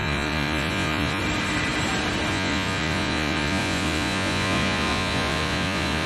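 Steady, loud running noise of forging-line machinery: a constant hum with several fixed whining tones and no distinct blows or impacts.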